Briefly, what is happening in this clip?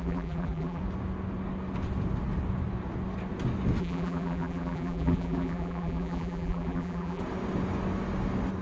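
Inside a moving MÁV InterCity passenger coach: the steady rumble of wheels on the track under a constant low hum.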